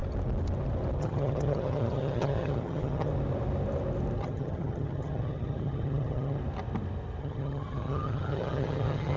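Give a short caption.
Car engine and road noise inside the cabin as the car pulls away from a stop, the engine pitch rising as it accelerates.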